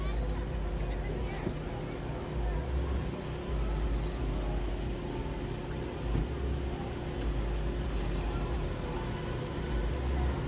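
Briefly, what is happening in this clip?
Wind buffeting the microphone of a camera on a slowly moving ride, as a low rumble in uneven gusts, with a faint steady hum through the first two-thirds.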